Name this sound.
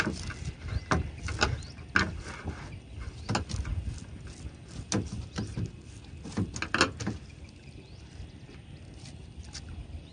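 boat handling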